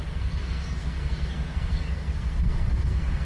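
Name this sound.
van engine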